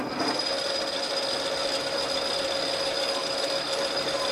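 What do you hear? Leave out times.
Small metal lathe switched on and running steadily, its spindle and gearing giving a steady whine over a dense mechanical rattle.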